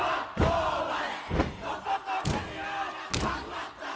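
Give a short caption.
Kapa haka group performing a haka: many voices shouting the chant in unison, over a steady beat of hand slaps on chests and thighs.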